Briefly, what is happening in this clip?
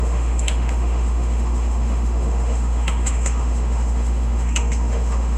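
A steady low electrical hum.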